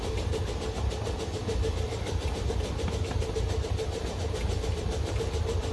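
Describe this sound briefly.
Locomotive running steadily while pulling a train along the track, its engine sound mixed with the low rumble of the wheels on the rails.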